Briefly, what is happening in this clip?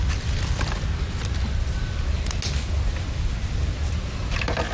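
Dry twigs snapping and crackling in a small wood fire being fed in a blackened pan.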